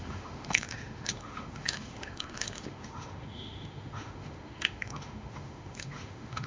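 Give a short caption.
A person biting and chewing hard, dry pieces of roasted clay close to the microphone: a run of sharp, irregular crunches and cracks.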